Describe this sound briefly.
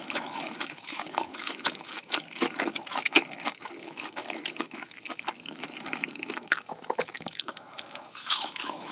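Close-miked crunching and chewing of a crispy fried cheese stick with a seasoned bread-crumb coating.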